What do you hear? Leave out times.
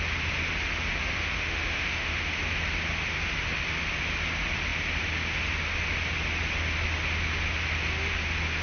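Steady hiss of background noise with a low hum beneath it, unchanging, with no distinct events.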